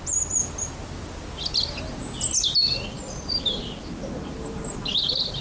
Tournedos-sur-Seine, France - Warbler
In a very quiet ambience, a warbler is singing and a dog is passing by on the pathway.